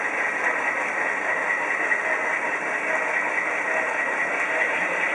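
HO-scale model train running: steady locomotive sound from DCC sound decoders played through small onboard speakers, mixed with freight cars rolling along the track.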